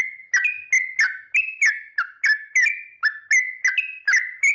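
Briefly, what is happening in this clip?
Yellow-vented bulbul (trucukan) calling loudly in fast rattling trills of rapidly repeated notes, broken by short gaps.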